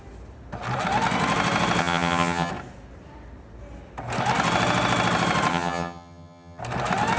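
Domestic electric sewing machine stitching a trouser seam in three short runs of about two seconds each, with brief pauses between. In each run its motor whine rises as it speeds up and falls as it slows, and the last run starts near the end.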